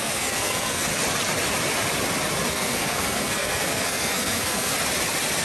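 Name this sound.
ocean waves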